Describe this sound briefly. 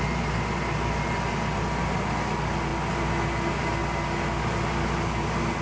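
Gas-engine leaf blowers, a backpack blower and walk-behind wheeled blowers, running steadily with a loud engine drone and whine.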